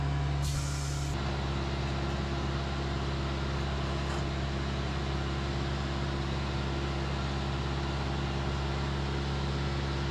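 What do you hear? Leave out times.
Huck gun setting lockbolts: three clusters of short hissing bursts, each with one sharp snap as a fastener is set, over a steady low machine hum.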